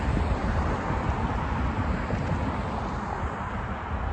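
Wind buffeting the microphone with a steady rumble, over the road noise of cars passing through the crossing.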